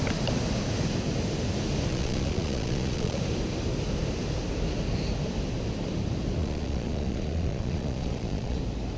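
Steady rush of swollen floodwater runoff pouring past below a bridge, an even noise without a break, with a faint low hum underneath.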